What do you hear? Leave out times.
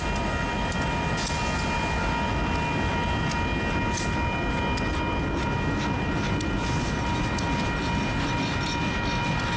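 Union Pacific diesel freight train passing close by.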